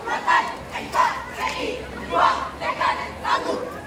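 A marching squad of students shouting in unison: short, loud chanted yells, about two to three a second, kept in time with the drill moves.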